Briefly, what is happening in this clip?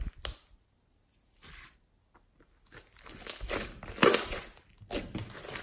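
Glossy slime mixed with clay and makeup being squeezed, stretched and pressed by hand: sticky squelching and crackling in bursts, with a few sharp snaps and short pauses between handlings.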